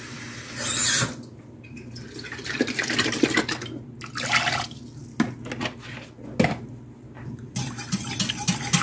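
Water being added to a thin barbecue sauce: short runs of splashing water, then the watery sauce poured and shaken out of a plastic sauce bottle into a steel saucepan. A wire whisk ticks against the pan near the end.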